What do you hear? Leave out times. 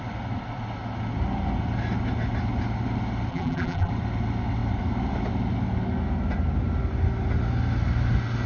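Kubota U30-5 mini excavator's diesel engine running under load as the boom, arm and bucket move and the upper structure swings, with a higher hydraulic whine that shifts in pitch as the controls are worked. A few short knocks come from the working machine.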